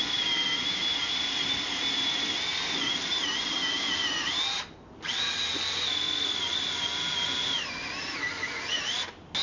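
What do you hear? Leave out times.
Homemade chainsword, a low-profile saw chain with a tip sprocket on its guide bar, running with a steady high motor whine as it cuts through a pumpkin.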